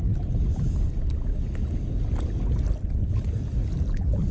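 Wind buffeting the microphone, a steady low rumble, with faint irregular ticks as a spinning reel is wound in against a hooked fish.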